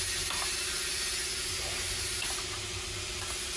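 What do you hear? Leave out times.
Steady workshop hiss and faint hum, with scattered clicks and knocks as brackets and covers are handled and unclipped in a car's engine bay.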